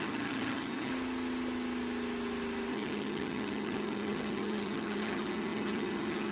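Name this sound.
car engine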